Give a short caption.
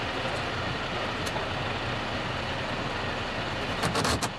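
Tractor engine running steadily, with a few sharp metallic knocks or clicks from work on the door.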